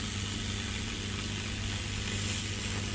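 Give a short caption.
TIG Brush electrochemical weld cleaner hissing steadily as its fluid-fed brush is run along a TIG weld, over a low hum.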